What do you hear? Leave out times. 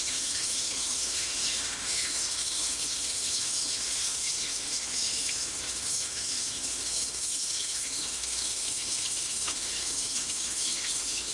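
Kitchen faucet running steadily into the sink, the stream splashing over a skinned squirrel carcass that is being rinsed by hand.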